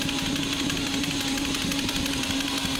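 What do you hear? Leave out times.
Echo Classic Rail toy locomotive running around its plastic track. Its electric motor and gears give a steady hum under a rapid, even clatter of wheels and rods.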